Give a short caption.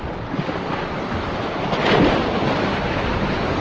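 Surf surging and washing over jetty rocks, with wind buffeting the microphone.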